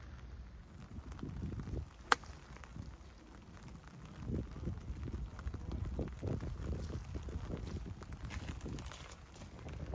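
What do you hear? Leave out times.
Wind buffeting the microphone in low, uneven rumbles.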